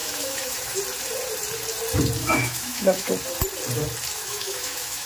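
Garlic, onion and green chillies frying in oil in a pan: a steady sizzle with fine crackling. A few knocks and a sharp click of a utensil against the pan come in the middle.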